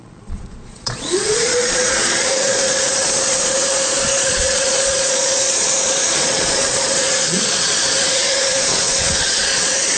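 Hoover Constellation S3345 (Maytag Satellite) stainless-steel floating canister vacuum switched on with a click about a second in. Its motor spins up in a quick rising whine, then runs steadily with a constant tone over a strong rush of air.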